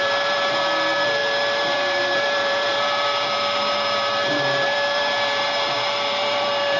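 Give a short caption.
Homebuilt CNC machine carving wood: the spindle gives a steady high whine, and under it the stepper motors' tones step up and down in pitch as the axes move.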